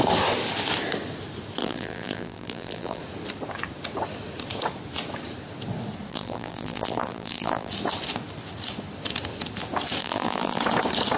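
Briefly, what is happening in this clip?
Paper pages of a bound planner being leafed through and turned by hand: soft rustling and light page flicks.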